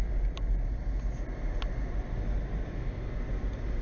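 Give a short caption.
Steady rumble of a car's engine and tyres on the road, heard from inside the cabin while driving.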